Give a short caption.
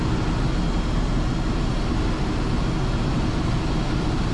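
Airbus H130 helicopter in level flight, heard from inside the cabin: a loud, steady rumble from rotor and engine with a faint constant whine above it.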